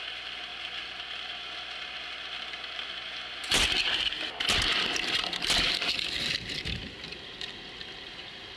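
Underwater Cardox blast: a Cardox shell of compressed carbon dioxide discharging in a drilled hole in rock. About three and a half seconds in, a burst of dense cracking and rushing gas begins and dies away over about three seconds.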